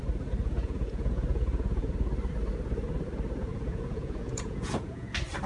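Hunter Quiet Breeze ceiling fan running at high speed, the only speed that works on it, with a steady low whoosh from the blades and a motor hum. A few sharp clicks come near the end.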